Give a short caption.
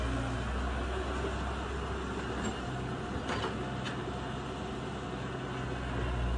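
Heavy diesel engines of an excavator and dump truck running with a steady deep drone, with a few short knocks.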